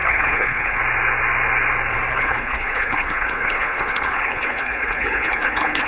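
Icom IC-M700 HF SSB receiver hissing with steady band noise from its speaker as it is tuned across the 40 m band, with no station coming through. A low hum drops out about two seconds in, and light clicks from the knob being turned come in the second half.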